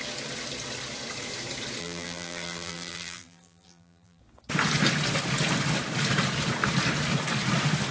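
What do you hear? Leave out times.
Water pouring into the tub of an old Magic Chef top-load washing machine as it fills, a steady splashing stream.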